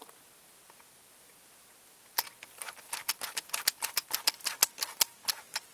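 A ratcheting screwdriver clicking in quick, uneven runs of about five or six clicks a second, starting about two seconds in, as it drives the small star-head screws that hold a Glock MOS optic adapter plate.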